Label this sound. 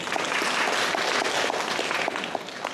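applause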